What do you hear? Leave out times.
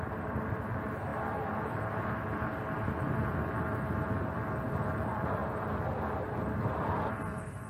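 Riding noise from a bicycle on city asphalt: rumble from the tyres and wind on the microphone.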